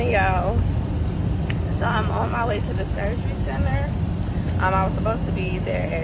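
Steady low rumble of a car's cabin and road noise while the car is driving, under a woman talking in bursts.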